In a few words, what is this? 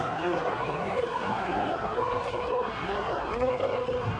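siren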